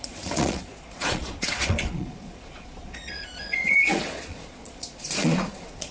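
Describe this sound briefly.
Towels being pushed and dropped into a top-load washing machine drum: a series of irregular soft rustles and muffled thumps of fabric.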